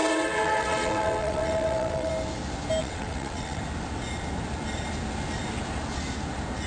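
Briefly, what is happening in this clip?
Approaching CSX diesel freight locomotives rumbling.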